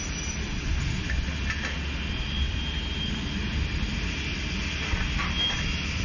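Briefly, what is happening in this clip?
HC3300 PC2S CNC beam saw running: a steady, loud machine noise with a heavy low rumble and a faint high whine, with a few faint ticks along the way.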